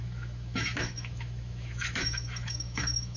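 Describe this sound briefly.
Light metallic jingling and clinking in several short bursts, two of them with a brief high ringing note. A steady low hum runs underneath.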